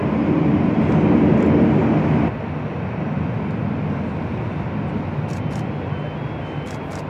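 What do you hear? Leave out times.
McDonnell Douglas MD-11's three jet engines heard from below as the freighter climbs out after takeoff.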